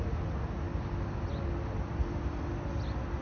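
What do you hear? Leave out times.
Road traffic noise with a steady low rumble.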